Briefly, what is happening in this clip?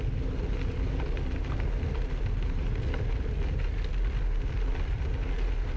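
Gravel bike tyres rolling steadily over a dirt and gravel path, with a strong low rumble of wind on the handlebar camera's microphone.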